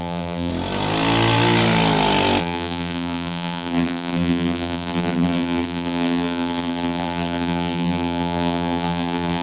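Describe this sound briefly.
The single-cylinder GY6 150cc four-stroke engine of a Hammerhead GTS150 buggy, running through an aftermarket Rattler exhaust.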